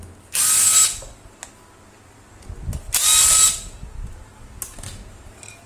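Cordless power driver running in two short bursts, each about half a second, as it backs out the screws holding the standing fan's motor housing together. Quieter clicks of handling come between the bursts.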